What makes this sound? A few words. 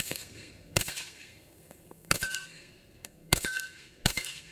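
suppressed pistol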